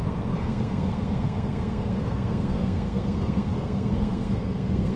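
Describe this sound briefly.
Alstom Movia R151 metro train heard from inside the carriage while running: a steady rumble of wheels on track, with a faint motor whine that slowly falls in pitch.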